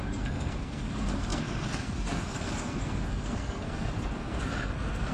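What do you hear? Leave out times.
Road traffic passing close by on a dirt road: trucks, a bus and motorcycles driving past with engine noise, and vehicle horns tooting.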